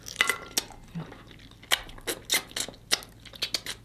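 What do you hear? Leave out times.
Close-up mouth sounds of eating snow crab legs: sucking the meat out of the shell, lip smacking and chewing, as a quick run of sharp wet clicks.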